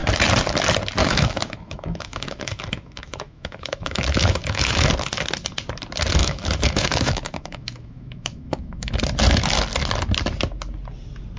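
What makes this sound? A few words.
plastic bag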